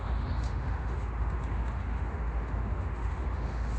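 Outdoor background noise: a steady low rumble, with a faint short high chirp about half a second in.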